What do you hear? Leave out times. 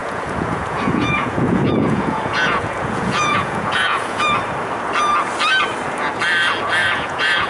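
Waterfowl calling.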